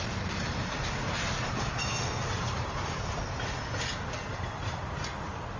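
Double-stack intermodal freight train's last cars rolling over the rails: a steady rumble of wheels with scattered clicks over the track, slowly fading as the end of the train moves away.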